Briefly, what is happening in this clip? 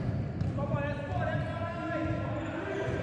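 Basketball bouncing on a hardwood gym floor during play, mixed with players' voices and calls, all echoing in a large indoor hall.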